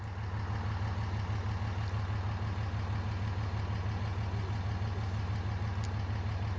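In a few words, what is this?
vehicle engine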